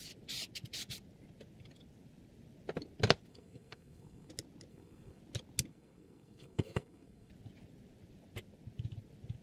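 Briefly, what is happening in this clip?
Clicks and knocks of metal parts being handled while a knife is clamped into a Hapstone R2 guided sharpener and a stone holder is fitted onto its guide rod.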